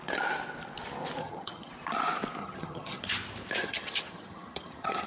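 Pickleball paddles striking a plastic pickleball in a rally: sharp hollow pops, four loud ones roughly every one and a half seconds, with fainter pops in between.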